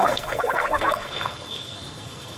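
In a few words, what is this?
water splash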